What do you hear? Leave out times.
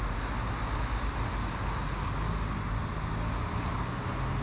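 City street traffic on rain-wet roads: cars passing with tyre hiss and engine hum.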